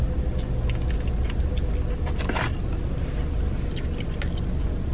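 Steady low rumble of a car interior with the engine idling, with scattered light clicks and rustles and one short, louder sound about two and a half seconds in.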